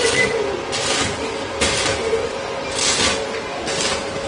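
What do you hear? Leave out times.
Stick (arc) welder crackling and hissing in short repeated bursts as tack welds are struck on a light-steel C-channel canopy frame.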